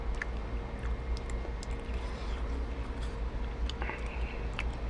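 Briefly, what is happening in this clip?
A person chewing and eating tteokbokki with chopsticks close to a clip-on microphone, with small scattered clicks. Underneath runs a steady low rumble with a faint steady hum.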